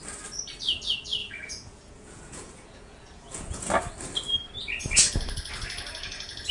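A small bird chirping in short falling notes, then a longer buzzy chatter. A sharp knock about five seconds in is the loudest sound.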